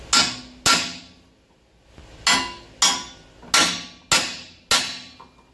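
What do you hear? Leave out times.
Sharp steel-on-steel strikes with brief metallic ringing, about ten in all and mostly in pairs, as a long steel bar is driven against a rusted-in truck torsion bar to knock it loose.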